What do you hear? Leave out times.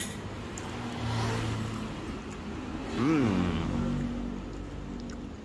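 A passing motor vehicle's engine over a steady low hum.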